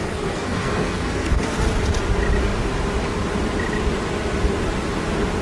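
Honeybees buzzing steadily on and around a hive frame pulled from an open hive, a continuous even hum. A brief low bump sounds just before one and a half seconds in.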